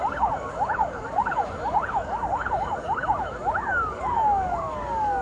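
Emergency vehicle siren in a fast up-and-down yelp, the overlapping sweeps coming about twice a second. About four seconds in the sweeping stops and the pitch slides steadily down as the siren winds off, a second falling slide following a second later.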